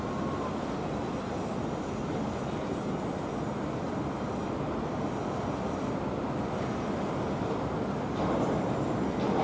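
Distant high-speed train running along an elevated viaduct: a steady rushing rumble that grows a little louder near the end.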